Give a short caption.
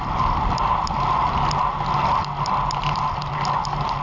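Road bike riding on tarmac heard from a bike-mounted action camera: steady wind and tyre noise, with many quick, irregular clicks and ticks over it.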